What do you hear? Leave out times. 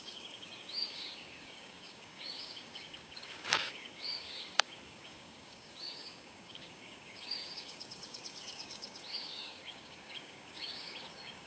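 Several songbirds singing in a dawn chorus.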